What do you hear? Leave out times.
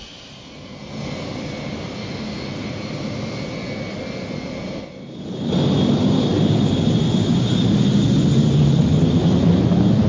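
Boeing 707 jet engines running: a loud high whine over a roar that slowly fades.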